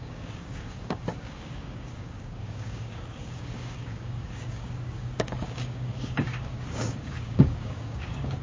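Two dogs play-wrestling on concrete: scattered clicks and jingles from a chain collar and claws, the sharpest about three-quarters of the way through, over a steady low hum.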